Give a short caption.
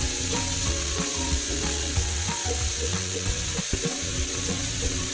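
Beef strips and sliced shiitake mushrooms sizzling in oil in a wok. A wooden spatula stirs them, with a steady hiss and frequent small clicks and scrapes against the pan.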